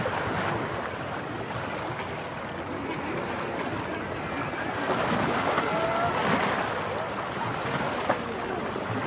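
Swollen river floodwater rushing steadily over and past a bridge, a continuous rushing hiss, with one sharp click late on.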